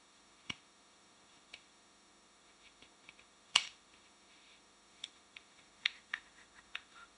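Small plastic wire connectors and parts of a model engine's control box clicking as they are plugged in and handled: sharp separate clicks, the loudest about three and a half seconds in, then a quicker run of lighter clicks in the second half.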